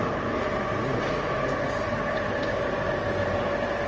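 Model train running on an exhibition layout: a steady whine from the locomotive that sinks slightly in pitch, with a few faint clicks, over a constant background hum.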